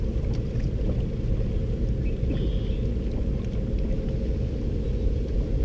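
Steady low rumbling noise, with a few faint ticks and a brief high chirp about two and a half seconds in.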